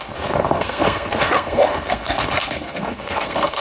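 A stiff diamond-painting canvas rustling and crackling as hands unroll it and press it flat, with irregular crinkles and light taps.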